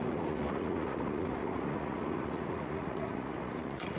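Steady low rumble of downtown city noise, with a few sharp clicks close together near the end.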